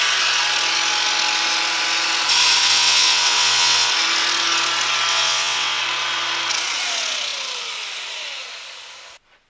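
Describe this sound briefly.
Handheld power grinder running steadily at full speed.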